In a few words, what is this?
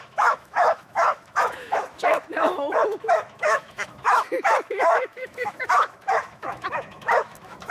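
dog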